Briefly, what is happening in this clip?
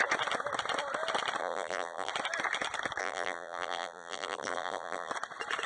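Airsoft game in progress in open grass: a dense, continuous clatter of rapid clicks and rattles from airsoft guns firing and from running players and gear, with scattered distant shouts.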